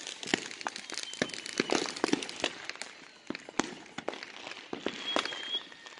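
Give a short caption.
Fireworks going off around the neighbourhood: an irregular run of sharp pops and bangs of varying loudness, with some crackling.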